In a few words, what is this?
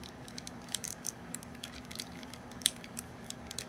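toy figure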